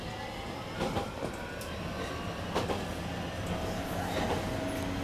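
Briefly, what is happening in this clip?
JR Kyushu 815 series electric train running along the track, heard from the driver's cab: steady rumble of the running gear with a motor whine and scattered clicks as the wheels pass over rail joints.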